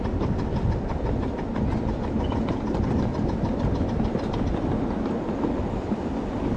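A 7½-inch gauge live-steam miniature train under way, heard from a riding car: a steady rumble of small wheels on the track with a quick run of faint clicks.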